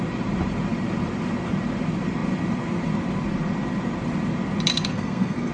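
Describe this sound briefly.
A steady mechanical hum of a running motor or fan.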